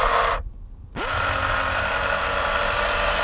Sound effects > Vehicles
Ford 115 T350 - Motorized side mirror
Ford, Tascam, A2WS, FR-AV2, 2003, Vehicle, 115, Ford-Transit, August, Single-mic-mono, Old, SM57, France, 2025, Van, T350, Mono, 2003-model